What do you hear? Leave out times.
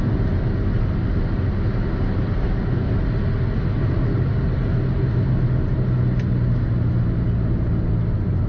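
Supercharged 3800 V6 (L67) in a Pontiac Fiero driving.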